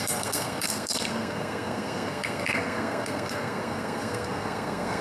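Eggshell clicking and tapping as an egg is cracked and its white is separated into a bowl. A quick cluster of sharp clicks comes in the first second, and a few more follow around the middle.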